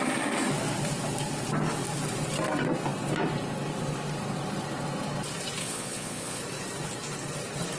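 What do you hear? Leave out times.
Kitchen cooking sounds.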